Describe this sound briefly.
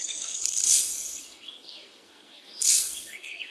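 Birds chirping throughout.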